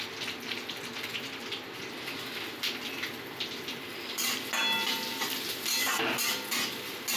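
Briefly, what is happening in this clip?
A flat metal spatula clinks and scrapes against a metal kadhai in irregular knocks while stirring a tempering of mustard seeds, dried red chillies and curry leaves frying in mustard oil.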